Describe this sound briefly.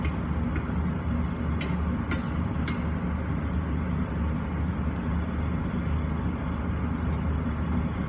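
Steady low hum of a kitchen range hood extractor fan running, with scattered light clicks of a wooden spatula against a frying pan as pasta is stirred.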